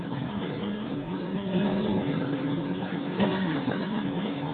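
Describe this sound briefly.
Volvo 360 heavy machine's diesel engine running steadily at idle, with a few brief swells in level.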